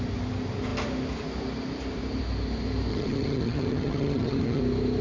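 Steady mechanical hum of a running machine, with a faint high whine above it, and a single sharp click about half a second in.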